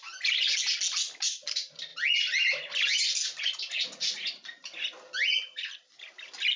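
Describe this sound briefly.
Young budgerigars chirping and warbling, in bursts of quick high calls with short pauses between them.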